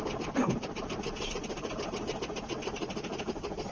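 Fast, even clicking from CPR training manikins being given chest compressions, with a louder thump about half a second in.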